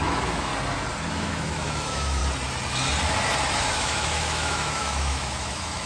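Jeep Wrangler engine running at idle with a steady, even sound, which the owner finds sounds pretty good. It grows louder for a moment about two and a half seconds in.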